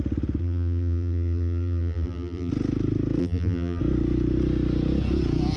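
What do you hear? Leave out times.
Husqvarna dirt bike engine running at low speed as the bike rolls over rough grass.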